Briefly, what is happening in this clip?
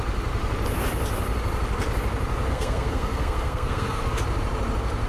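Honda CB 300's single-cylinder four-stroke engine running steadily, idling for most of the time with no revving.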